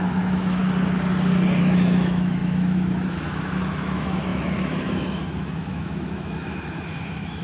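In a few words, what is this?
motor vehicle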